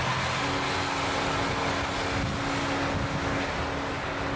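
Amtrak passenger train running down the line: a steady rushing noise, with a constant low hum joining it about half a second in.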